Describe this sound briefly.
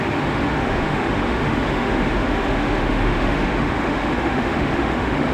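Steady, even background hiss with no distinct events: room noise on the microphone.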